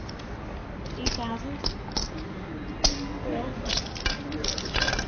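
Poker chips being handled at the table, clicking together in scattered light clicks.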